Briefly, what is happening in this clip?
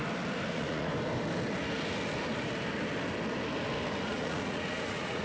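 Lockheed Martin F-35B Lightning II hovering in STOVL mode: its Pratt & Whitney F135 jet engine and shaft-driven lift fan run steadily and very loudly, with a faint high whistle over the jet noise.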